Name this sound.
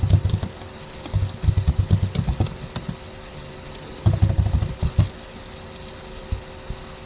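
keyboard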